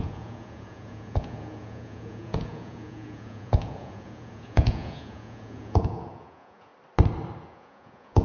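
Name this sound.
door knock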